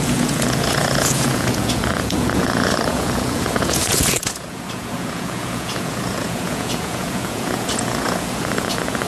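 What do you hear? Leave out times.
Kitten purring.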